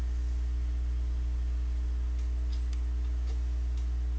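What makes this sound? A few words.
computer mouse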